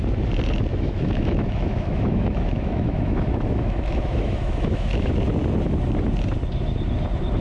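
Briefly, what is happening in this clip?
Wind buffeting the microphone with a steady low rumble of rolling road noise, as from a camera moving at racing speed on a bicycle.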